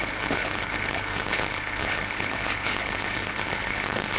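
Steady hiss and electrical hum of an old home-video recording, with a few faint ticks, one about four seconds in.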